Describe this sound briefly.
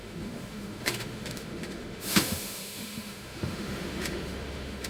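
Diesel truck engine running at low speed, heard from inside the cab as a steady low rumble.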